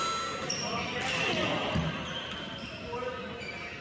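Players' voices on court between badminton rallies, with a single sharp thud about two seconds in.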